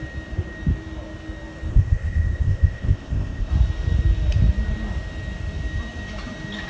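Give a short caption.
Electric blower running steadily with a thin high whine and a lower hum, the kind that inflates and keeps up the pressure in a pneumatic field tent.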